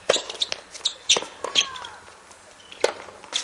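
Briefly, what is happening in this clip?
Tennis ball struck by rackets and bouncing on a hard court during a doubles rally.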